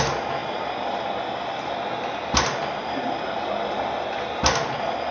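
Blaisdell engine-compressor giving three sharp knocks about two seconds apart over a steady mechanical background noise.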